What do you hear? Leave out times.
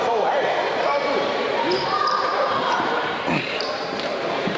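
Many overlapping voices of players and spectators echoing in a basketball gym, with short high squeaks from the court.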